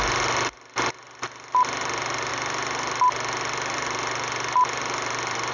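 Film-leader countdown effect: steady old-film hiss and crackle over a low hum, with three short high beeps about a second and a half apart. The hiss drops out briefly twice in the first two seconds.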